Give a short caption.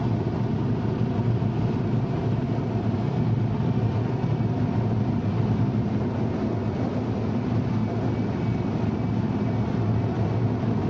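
Steady rushing airflow in a glider's cockpit in flight, with no change in level.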